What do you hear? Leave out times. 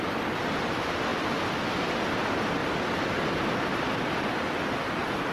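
Ocean surf breaking and washing up a sandy beach.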